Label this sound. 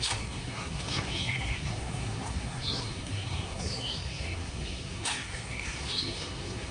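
birds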